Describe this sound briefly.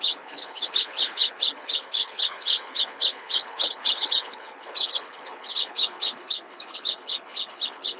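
Four house finch nestlings begging for food.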